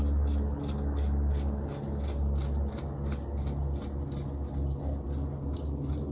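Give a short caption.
Wind buffeting the phone's microphone: a steady low rumble with a quick, irregular crackle on top.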